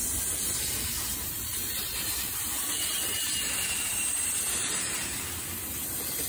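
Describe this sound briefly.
Double-stack container well cars of a CSX intermodal freight train rolling past close by: a steady rumble of steel wheels on rail, with a few faint, brief high squeals from the wheels.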